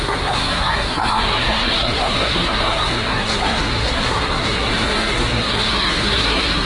Walking on the road, soundwalk
Da’an District, Taipei City, Taiwan, June 2015